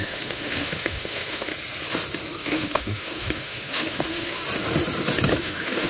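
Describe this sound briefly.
Irregular squelching footsteps on a wet, muddy track, from a carabao hauling a loaded wooden sled and the person walking behind it.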